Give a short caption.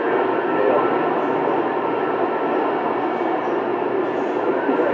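CB radio receiver hissing with steady band noise and static on an open skip channel, no strong station coming in, with faint garbled distant voices and a thin steady whistle buried in the hiss.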